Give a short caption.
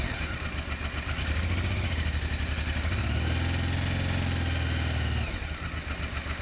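Honda XRV750 Africa Twin V-twin engine with its stock exhaust, idling and revved.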